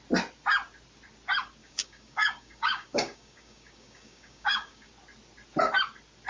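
Small dog barking again and again in short, sharp, high-pitched barks, about a dozen in irregular bursts, the loudest one about five and a half seconds in.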